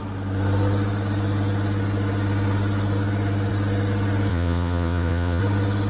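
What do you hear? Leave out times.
Turbocharged John Deere tractor diesel engine running steadily at about 2,000 rpm, PTO speed.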